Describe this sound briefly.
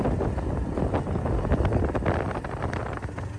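A motor vehicle running on the move, with a steady low rumble and rattling, and wind buffeting the microphone.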